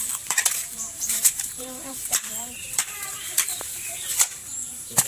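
Hoe blade chopping into clumpy earth in short, sharp strikes, about nine of them, roughly one every three-quarters of a second. Voices talk faintly between the strokes.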